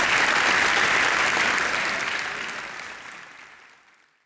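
Audience applauding, fading out steadily until it is gone about four seconds in.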